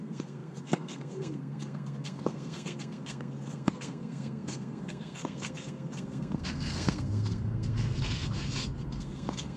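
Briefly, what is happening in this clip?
Tennis rally.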